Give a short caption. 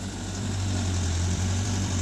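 Diesel engines of sand-hauling light dump trucks, among them a Hino Dutro, running as they drive past on a dirt road.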